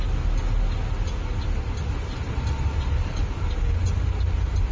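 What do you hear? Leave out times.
Steady low rumble of an engine and road noise heard from inside the vehicle's cab while crawling in heavy traffic.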